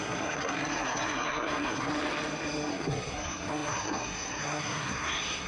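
HAL Light Utility Helicopter in low flight, its single Ardiden 1U turboshaft and rotors giving a steady drone. There is one sharp click a little over two and a half seconds in.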